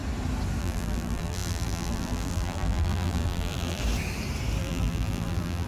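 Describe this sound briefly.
Heavy diesel engines running with a steady low rumble: a tracked excavator working and a concrete mixer truck driving along the road, with passing traffic.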